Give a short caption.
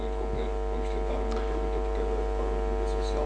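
Steady electrical mains hum in the audio feed: a low drone with a stack of higher buzzing overtones, unchanging throughout.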